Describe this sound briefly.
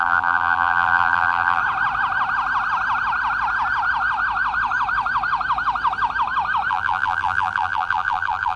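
Several police pickup sirens sounding together.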